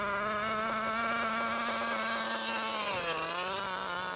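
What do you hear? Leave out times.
Small two-stroke engine of a gas-powered RC buggy running as it drives, its pitch rising and falling as the throttle is opened and closed.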